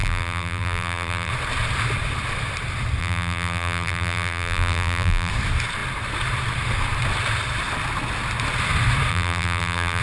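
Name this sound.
windsurfer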